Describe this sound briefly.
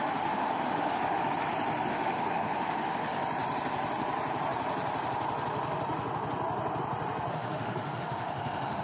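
Single-cylinder Changchai diesel engine of a walking tractor (power tiller) running steadily under load while its rotary tiller works the soil, a fast even beat throughout.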